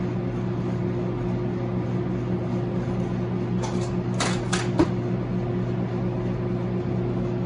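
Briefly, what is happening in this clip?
Steady low hum of kitchen machinery, with a few brief clicks and taps as sashimi slices and garnish are set on a slate plate.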